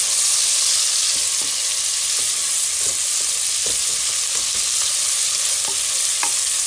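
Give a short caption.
Marinated chicken pieces sizzling on a grill grate: a steady hiss with scattered sharp pops and crackles.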